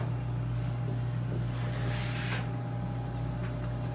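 Steady low hum of a boat's onboard machinery, heard in a small cabin room. A brief hiss comes about halfway through, along with a few light clicks.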